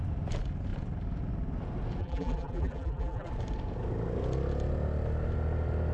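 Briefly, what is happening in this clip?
Vehicle engine running while under way.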